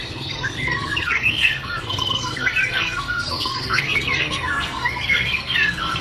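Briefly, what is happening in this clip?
Several white-rumped shamas singing at once: dense, overlapping whistles, trills and chatter.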